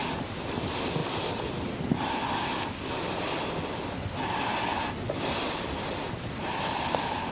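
A person breathing in and out close to the microphone, with an airy, snort-like sound, in a steady rhythm of a swell about every second and a bit.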